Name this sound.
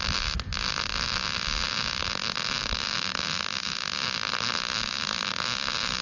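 welder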